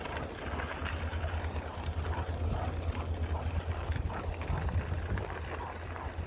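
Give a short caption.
Wheels rolling over a gravel dirt path with wind rumbling on the microphone, and the footfalls of two German Shorthaired Pointers running on leash alongside.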